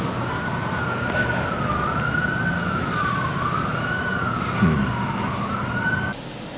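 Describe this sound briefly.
An emergency-vehicle siren wails.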